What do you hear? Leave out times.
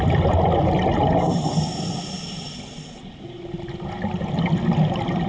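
Scuba diver breathing through a regulator underwater: a hiss on each inhale alternating with a rumble of exhaled bubbles, about two breaths.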